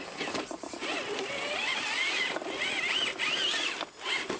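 Electric motors and geared drivetrains of RC scale rock crawlers whining, the pitch rising and falling with the throttle, with clicks and scrapes as the trucks crawl over rock.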